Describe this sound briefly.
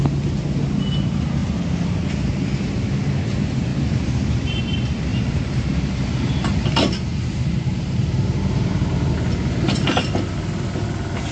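Scattered metallic clinks and knocks of hand tools working loose the motorcycle's stock exhaust fittings, over a steady low vehicle rumble.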